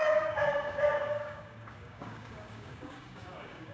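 A dog gives two drawn-out, high-pitched cries in quick succession during the first second and a half, then falls quiet.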